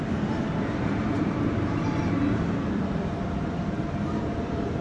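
Loud, steady machine drone of a large indoor hall, the kind made by air blowers and ventilation running, with a few faint steady tones in it.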